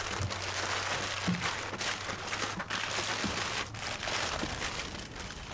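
Soft crinkling and rustling with a few light knocks scattered through, from mangoes and cardboard packing boxes being handled.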